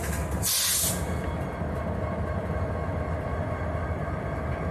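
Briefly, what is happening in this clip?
Norfolk Southern diesel locomotive 3422 rolling slowly by with its diesel engine running in a steady low rumble.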